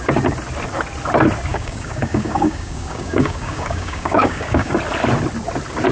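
A rowing boat being rowed: irregular short knocks and splashes from the oars, over a low rumble of wind on the microphone.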